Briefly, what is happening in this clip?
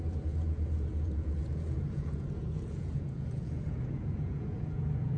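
Cummins ISL9 diesel engine of a 2011 Orion VII 3G transit bus running as the bus drives, its drone swelling and easing off with the throttle.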